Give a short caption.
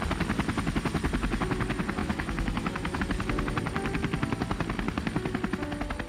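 Bell 206-series light helicopter hovering, its two-bladed main rotor giving a loud, fast, steady chop with the turbine running under it.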